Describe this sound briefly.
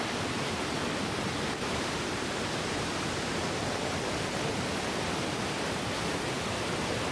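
Manavgat Waterfall: a loud, steady rush of white water pouring over the falls, an unbroken even noise.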